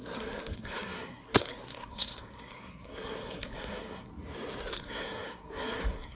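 Close handling noise as the hooks of a hard-plastic lure are worked out of a largemouth bass's jaw by hand: rustling and scraping with a few sharp clicks, the sharpest about one and a half seconds in.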